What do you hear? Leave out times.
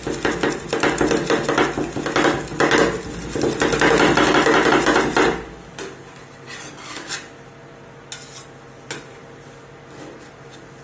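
Two steel spatula scrapers chopping and grinding rolled ice cream base on a frozen steel ice-pan, metal tapping and scraping on metal. A few separate taps come first.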